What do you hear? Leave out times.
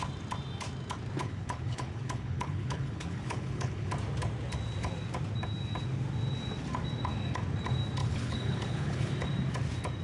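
A meat cleaver chopping roast pork on a thick round wooden chopping block.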